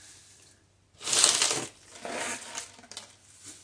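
Crinkle-cut paper shred packing being pulled out and rustled by hand: a loud rustle about a second in, then a couple of quieter ones.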